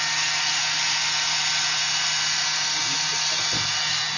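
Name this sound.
water pump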